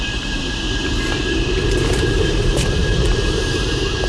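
A low city rumble, like distant traffic or aircraft, that swells to a peak about two seconds in and then eases off.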